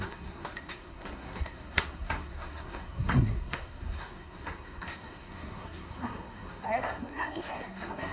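Scattered clinks and knocks of plates and utensils at a meal table over a steady low wind rumble on the microphone, with a heavy low thump about three and a half seconds in. A voice talks faintly in the background near the end.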